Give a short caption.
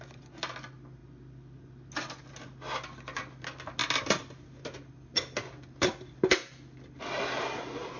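Plastic single-serve coffee pods clicking and clattering as they are handled and packed into a metal tin box.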